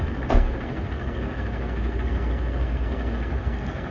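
Steady low hum of room air conditioning, with a single soft thump about half a second in.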